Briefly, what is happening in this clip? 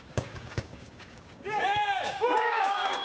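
Football players on an outdoor pitch shouting "Go!" during an attack.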